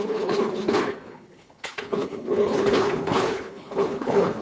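Chairs dragged across the floor as people pull them out and sit down at a table: two long grating scrapes, the second starting about halfway through.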